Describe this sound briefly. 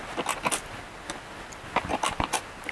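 Machined aluminium slide-valve parts clicking against each other as they are handled.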